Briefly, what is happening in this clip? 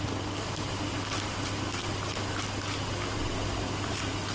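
Metal spoon scraping seeds and stringy pulp out of a raw pumpkin, with irregular wet crackles and clicks as the seeds tear loose and drop onto a paper towel.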